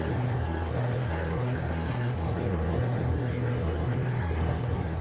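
Steady low rumble of outdoor background noise with a thin, steady high whine above it.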